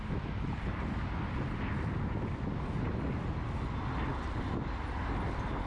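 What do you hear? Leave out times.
Steady wind rumble on the microphone of a body- or bike-mounted action camera while riding a bicycle, with road traffic in the background.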